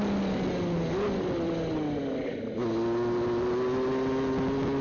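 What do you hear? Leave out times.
Praga DD2 gearbox kart's Rotax 125 cc two-stroke engine at full throttle, very loud. It holds a steady pitch on the straight.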